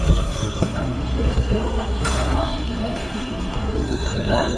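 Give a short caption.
Busy street-food-stall ambience: faint background chatter over a low steady rumble.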